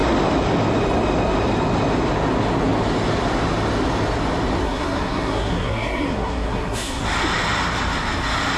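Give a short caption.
1982 Kawasaki B-IV electric subway train pulling into a station and slowing to a stop, a steady rumble of wheels and motors.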